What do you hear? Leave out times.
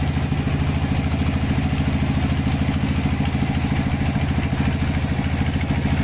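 Horizontal band sawmill running, its band blade cutting lengthwise through a long teak log: a steady machine hum under an even hiss from the blade in the wood.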